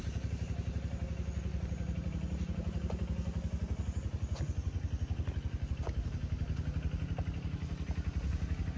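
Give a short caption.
Diesel engine of earthmoving or land-filling machinery running steadily with an even low throb.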